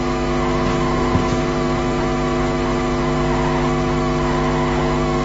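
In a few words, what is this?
electrical hum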